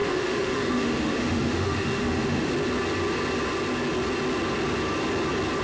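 Steady rushing roar with a constant hum through it, picked up by a camera microphone mounted on a space shuttle solid rocket booster in flight.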